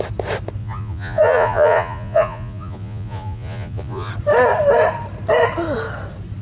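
A dog barking in short bursts: a couple of barks about one and a half seconds in, then a few more around the five-second mark.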